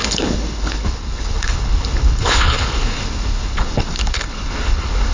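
Small splashes fading as a released bass swims off beside the boat, then a few sharp clicks and a knock as a baitcasting rod and reel are handled, over a low steady rumble.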